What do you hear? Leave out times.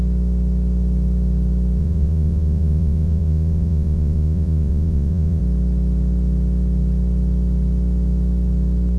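Steady low electrical hum made of several held tones that does not change.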